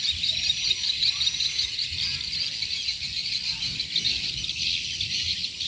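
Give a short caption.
Dense, continuous high twittering and chirping of swiftlets, made of many short chirps and quick rising notes, over a steady high shrill hiss.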